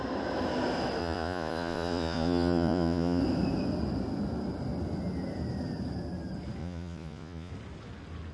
Sound effects > Vehicles
Tram's sound 1
Urban Tram Stop - Wet Evening - Sammonaukio Description: Tram arrival and departure sequences including door chimes and wheel squeal. Wet city acoustics with light rain and passing cars. Recorded at Sammonaukio (19:00-20:00) using iPhone 15 Pro onboard mics. No post-processing applied.
city, field-recording, tram